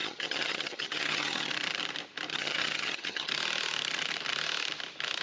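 Cordless power tool working a bolt through the wooden bridge deck, triggered in several short stabs and then run on with a brief break near the middle, stopping just before the end.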